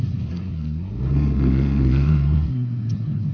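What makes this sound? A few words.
dirt bike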